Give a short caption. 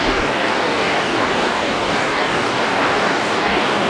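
Steady wash of ocean surf breaking along a beach.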